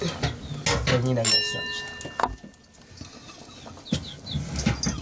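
Chickens clucking, and a metal cooking pot rings for about a second after being struck, cut off by a sharp knock, the loudest sound here. A few high chirps come near the end.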